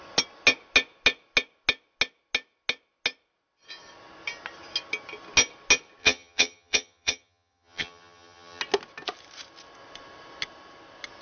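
Ball-peen hammer striking the quarter-inch round-stock pin of a pair of rebar tongs on an anvil, peening the pin over to rivet the two halves together. Quick runs of ringing metal blows, about four a second, with two short breaks, then lighter, scattered blows near the end.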